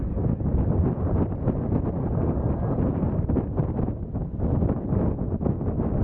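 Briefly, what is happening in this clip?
THAAD interceptor's solid-fuel rocket motor rumbling and crackling as the missile climbs after launch.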